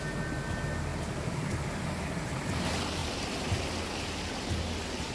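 Steady rush of running stream water, with a brighter hiss coming in about halfway through.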